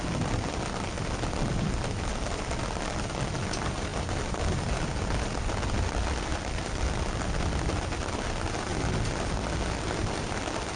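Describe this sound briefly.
Steady rain hissing on surfaces.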